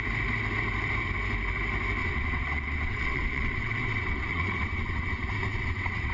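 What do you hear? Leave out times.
A jet sprint boat's V8 engine running loud and steady, with little change in pitch.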